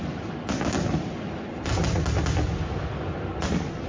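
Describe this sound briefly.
Aerial firework shells bursting in a steady series, each a sharp bang with a rolling rumble after it. A quick run of bangs dies down into a lull.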